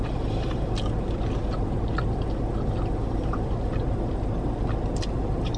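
Steady low hum of a parked car running, heard inside the cabin, with faint scattered clicks from chewing and handling food.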